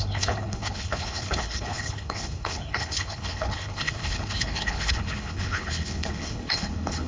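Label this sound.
mortar and pestle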